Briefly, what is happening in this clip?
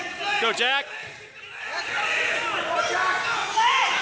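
Mixed voices of spectators and coaches echoing in a large gym.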